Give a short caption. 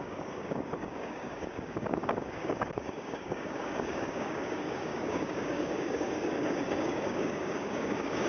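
Iowa Interstate freight train's cars, tank cars among them, rolling steadily past with wheels clicking over the rail joints.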